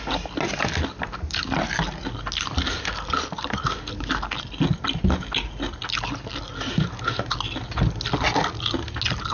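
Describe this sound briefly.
Close-miked wet chewing and crunching of a spicy horseshoe crab roe salad with shredded raw vegetables, in irregular bites.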